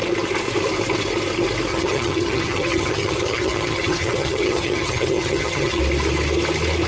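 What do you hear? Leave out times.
Water running steadily into the tub of a Whirlpool top-loading washing machine as it fills.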